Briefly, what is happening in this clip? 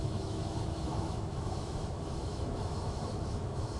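Duewag B80C light-rail car running on the rails.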